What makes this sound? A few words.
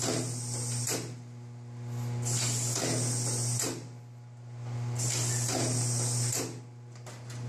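cookie depositor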